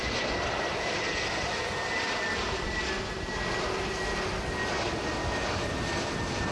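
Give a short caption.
Airbus A320-211's CFM56 turbofan engines on landing approach, passing low overhead with gear down.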